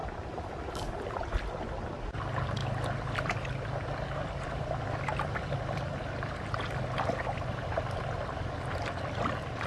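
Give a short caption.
Splashing and sloshing as fish are washed by hand in a shallow stream, over the steady wash of running water, with scattered short sharp splashes or clicks.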